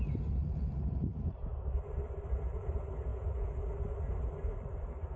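Wind buffeting the microphone during a bicycle ride: a steady low rumble, with a faint even hum underneath from about one and a half seconds in.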